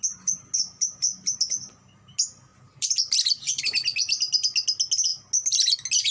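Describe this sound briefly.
Young Fischer's lovebird, about two and a half months old, singing in high chirps.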